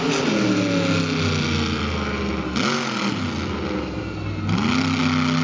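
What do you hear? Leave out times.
Over Bored monster truck's engine revving hard, its pitch climbing and falling over and over as the throttle is worked.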